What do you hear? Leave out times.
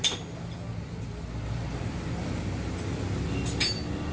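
A small hatchet striking a wooden hammer handle as it is shaped.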